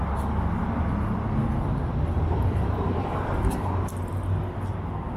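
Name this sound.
traffic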